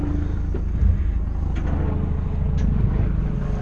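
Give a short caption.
Party fishing boat's engine running with a steady low hum, with a few scattered clicks and knocks.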